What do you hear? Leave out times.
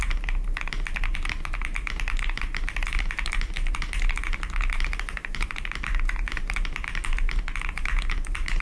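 Continuous fast typing on an Akko ACR Pro Alice Plus keyboard fitted with lubed, filmed Gazzew Boba Linear Thock switches, with an aluminium plate and tempest tape mod: a dense, unbroken run of keystroke clacks.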